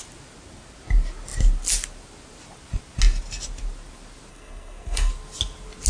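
A handful of sharp clicks and soft thumps, spaced about a second apart, from a foil-covered cardboard cake board being handled, set down and pressed flat onto a metal cake turntable.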